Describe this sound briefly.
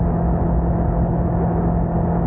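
Sport motorcycle engine running at a steady cruise.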